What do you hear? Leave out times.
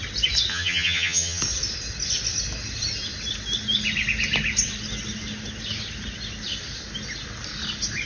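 Several songbirds calling and singing faintly throughout, with short chirps and a few rapid trills, over a steady hiss of light spring rain.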